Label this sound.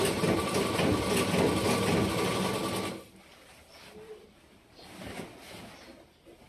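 sewing machine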